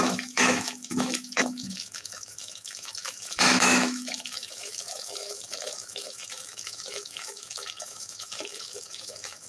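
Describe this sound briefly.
Ground masala paste hitting hot oil in a kadai.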